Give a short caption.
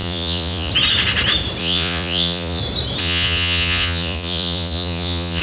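Dawn chorus of several birds singing at once: many overlapping high chirps, trills and twittering phrases.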